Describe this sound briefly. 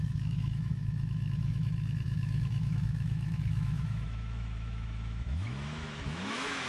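Porsche 959 twin-turbo flat-six engine idling steadily with a low drone.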